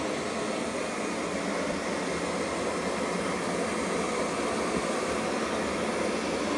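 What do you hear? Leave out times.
Kirby Sentria II upright vacuum cleaner running steadily as it is pushed over carpet, picking up clumps of cat hair.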